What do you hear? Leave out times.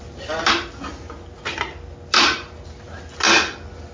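A metal radiator guard clicking and knocking against the radiator and frame as it is wiggled and slid into place by hand: a handful of sharp metallic knocks with quieter rubbing between them.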